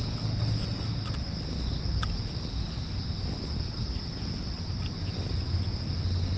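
Domestic cat purring contentedly while being stroked, a low continuous rumble that swells and fades with its breathing. A steady high drone of insects runs underneath.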